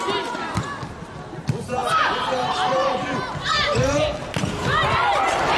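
A volleyball being struck in an indoor arena: a few sharp ball contacts, the loudest about four and a half seconds in, over crowd noise and shouting voices.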